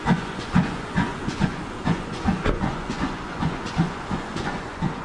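GWR 42xx-class 2-8-0T steam tank engine No 4247 moving off slowly, its exhaust chuffing about twice a second over a steady hiss of steam.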